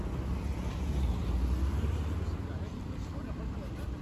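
Steady low rumble of road traffic and vehicle engines, with faint voices.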